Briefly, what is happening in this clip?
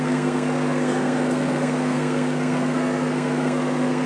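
Steady electrical hum with a hiss beneath it, unchanging throughout: the room tone of a running mains-powered appliance.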